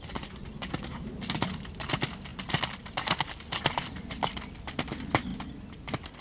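A horse's hooves striking wet sand at the canter, a quick run of irregular thuds as it comes up to a show jump, thinning out near the end as it takes off over the fence.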